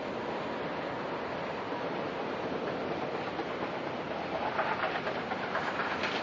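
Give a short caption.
Freight train running past, its wagon wheels clattering over the rail joints.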